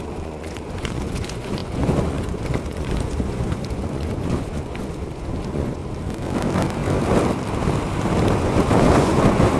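Wind buffeting the microphone of a riding motorcycle, with the Kawasaki ZZR1200's inline-four engine running steadily underneath. The wind swells in gusts about one and a half seconds in and again in the second half.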